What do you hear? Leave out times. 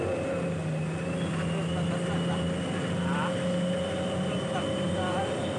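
A bus's diesel engine running under way, heard from inside the passenger cabin, loud and steady.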